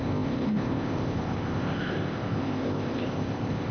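Steady rushing background noise with a low hum and faint, thin, high steady tones, unchanging throughout with no distinct events.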